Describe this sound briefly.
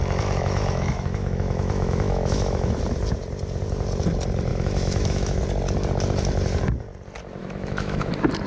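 Stihl MS 193 T two-stroke top-handle chainsaw cutting palm fronds, its engine pitch rising and falling again and again as the throttle is worked under load.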